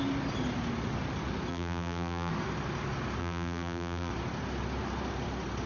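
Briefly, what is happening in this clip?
Ambulance running, a steady vehicle drone.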